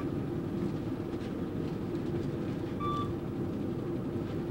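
City bus MetroCard farebox beeping as passengers pay: two short beeps about three seconds apart, over the steady drone of the bus's engine.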